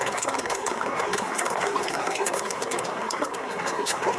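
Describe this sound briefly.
Close-miked wet chewing and lip-smacking of a person eating oily curry and rice by hand: an irregular stream of quick wet clicks and squelches.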